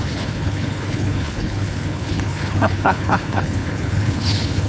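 Steady low outdoor background rumble, with four short pitched sounds in quick succession about three seconds in and a brief higher sound near the end.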